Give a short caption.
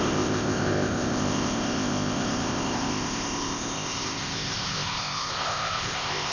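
Snowmobile engine running while riding across snow.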